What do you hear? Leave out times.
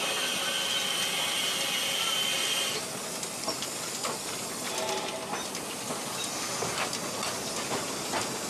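Narrow-gauge Brigadelok steam locomotive and its open passenger cars rolling slowly past.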